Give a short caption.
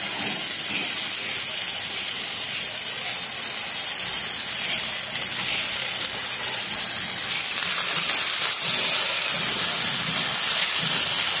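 Food frying and sizzling in a pan as it is stirred.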